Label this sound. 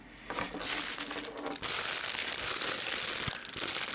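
packaging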